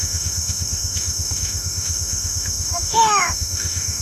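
A toddler's short, high-pitched babbling cry, falling in pitch, about three seconds in, over a steady low mechanical throb and a steady high hiss.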